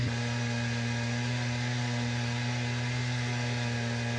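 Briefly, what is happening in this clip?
Chainsaw in an Alaskan chainsaw mill ripping an ash log lengthwise into a board.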